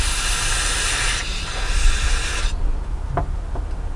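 Steady hiss of a pressurised jet blown at a chainsaw carburettor during cleaning. It cuts off abruptly about two-thirds of the way in, followed by two small clicks.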